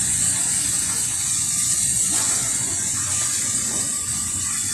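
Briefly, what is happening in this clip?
Steady street traffic noise from a jam of vehicles: a low rumble under an even hiss.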